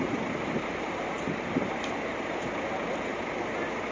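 Steady rushing noise of coach buses idling, with no single sound standing out.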